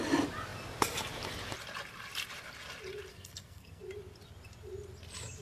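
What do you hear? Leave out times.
Handfuls of chopped cabbage leaves being lifted out of a clay pot and dropped into a metal mesh strainer: leaves rustling.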